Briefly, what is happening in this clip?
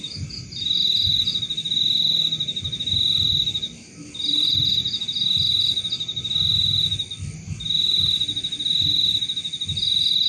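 Crickets chirping.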